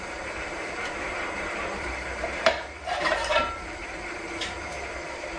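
Old pedestal drill running steadily while a 22 mm bit cuts through thin sheet metal through a piece of cloth, the trick that keeps a large bit from drilling a three-sided hole. There is a sharp click about two and a half seconds in, then a brief metallic scraping and chatter from the bit in the metal, and another click near the end.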